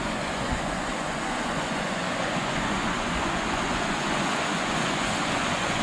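Creek water rushing steadily through small rapids.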